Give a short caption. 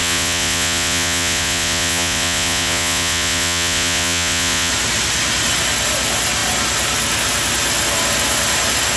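Machinery running with a steady, even rushing noise, no clear beat or pitch and no sudden strokes.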